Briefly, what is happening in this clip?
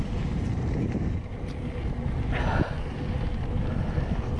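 Wind buffeting the microphone of an action camera on a mountain bike climbing a dirt singletrack, a steady rumbling noise.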